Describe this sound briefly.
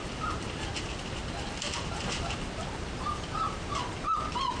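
Young puppies giving short, faint whimpers and squeaks.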